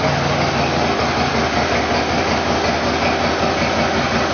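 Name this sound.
motorcycle engine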